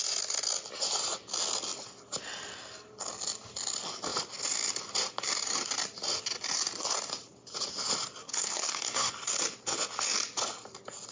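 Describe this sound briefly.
Scissors snipping through a sheet of paper again and again, cutting out a drawn circle, in short irregular cuts.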